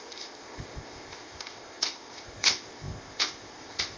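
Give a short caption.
A baby's hands tapping and slapping at a Dell laptop's screen and keyboard: a scattering of sharp clicks.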